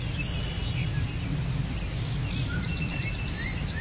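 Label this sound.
insects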